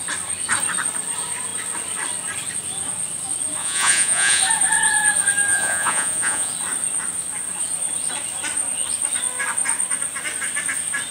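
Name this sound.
rooster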